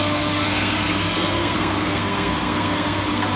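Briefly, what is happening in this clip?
Soukup Crafter window-and-door machining centre running, a steady mechanical hum with several steady tones, while it machines a timber window part.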